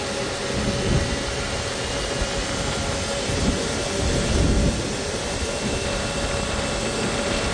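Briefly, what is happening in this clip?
KC-135R Stratotanker's four CFM56 (F108) turbofan engines heard from inside the cockpit.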